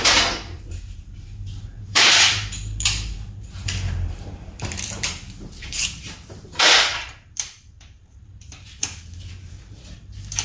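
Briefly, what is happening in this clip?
Metal hand tools clinking and clacking against each other and the engine in irregular knocks, with three louder sharp clacks.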